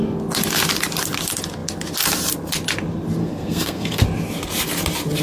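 Foil Pokémon booster pack wrapper crinkling and being torn open by hand: irregular sharp crackles, loudest in the first three seconds and thinning out toward the end.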